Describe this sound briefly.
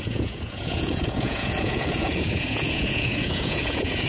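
Wind blowing across the microphone, an uneven low rumble under a steady hiss.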